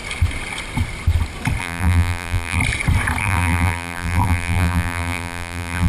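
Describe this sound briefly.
Water splashing and lapping along a kayak's hull as it is paddled, with uneven wind rumble on a microphone mounted on the bow deck.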